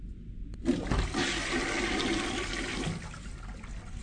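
A click, then a rush of water that starts about a second in and dies away after about two seconds.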